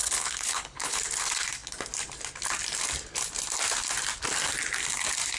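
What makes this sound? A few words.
plastic bag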